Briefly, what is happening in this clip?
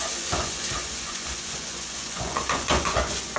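Onions, flour and just-added red wine sizzling in a hot skillet while a spatula stirs and scrapes the pan bottom. The sizzle is steady and eases slightly.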